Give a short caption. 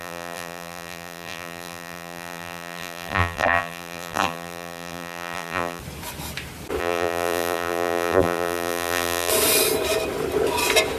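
A metal cup and kitchen pottery clinking and knocking as flour is scooped from a crock into an earthenware mixing bowl. The sound is a scatter of small clicks with a few louder ringing knocks.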